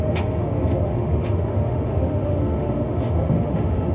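Mazda Miata's four-cylinder engine idling through a Hooked Aerochamber muffler, a steady low exhaust rumble with a few light ticks.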